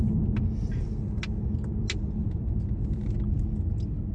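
Steady low rumble of a car's engine and tyres heard from inside the moving car, with a few faint sharp clicks scattered through it.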